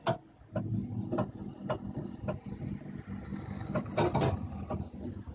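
Refrigeration compressor of an R404A circuit running with a low steady hum, a regular tick about twice a second over it. A louder clatter of clicks comes a little past the middle.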